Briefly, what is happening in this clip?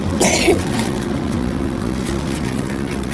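Keys jangling, with small clicks and rattles over a steady low hum.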